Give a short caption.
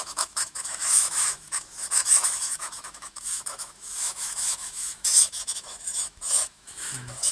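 Black marker pen scratching across paper in quick, irregular scribbling and hatching strokes.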